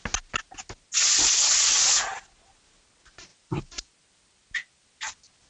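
Kitchen tap turned on, running for about a second and shut off, as hands are rinsed, after a few light knocks. A few faint clicks and knocks follow.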